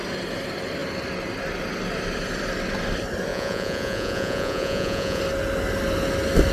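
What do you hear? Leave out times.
Engine of a compact tractor running steadily, growing louder as it draws closer.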